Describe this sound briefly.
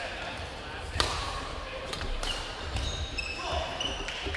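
Badminton rally on a gym floor.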